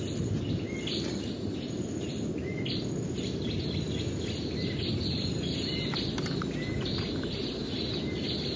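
Small birds chirping in short, repeated calls over a steady low outdoor rumble, with a few faint knocks.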